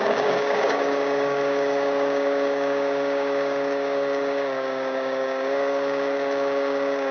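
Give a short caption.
Electric motor and propeller of a Fowl Flyer foam RC plane, heard close from an onboard camera. The whine rises in pitch as the throttle comes up for takeoff.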